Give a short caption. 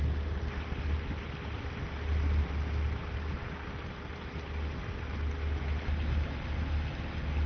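Wind rumbling on the microphone aboard a moving boat, a gusting low rumble over a steady hiss of water.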